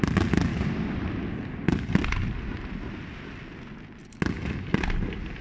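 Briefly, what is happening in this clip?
Aerial fireworks display.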